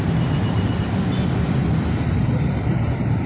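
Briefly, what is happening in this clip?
Motor vehicle traffic close by: a rumbling roadside noise.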